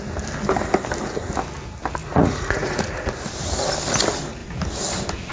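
Handling noise from a shrink-wrapped cardboard box being turned over by hand: light taps and rubbing, with one sharp knock a little over two seconds in and a rustling hiss of the plastic wrap around four seconds in.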